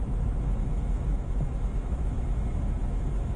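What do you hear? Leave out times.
Car driving along a street, heard from inside the cabin: a steady low rumble of engine and road noise.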